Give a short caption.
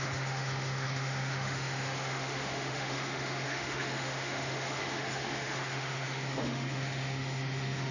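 Silage round baler and packing machine running: a steady motor hum under a wide spread of mechanical noise.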